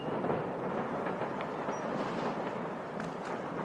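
Steady distant rumbling noise with a few faint pops, getting a little louder about half a second in.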